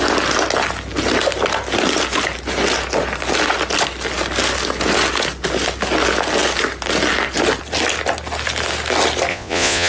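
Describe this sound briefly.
Green slime being kneaded and squeezed by hand, giving dense, continuous crackling and crinkling.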